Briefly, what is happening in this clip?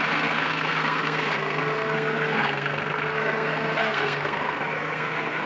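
Small engine-driven forage chopper running steadily while corn stalks are fed into it, a constant engine hum with a few brief sharper knocks from the cutting.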